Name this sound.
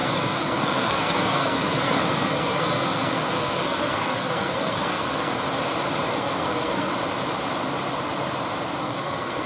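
surf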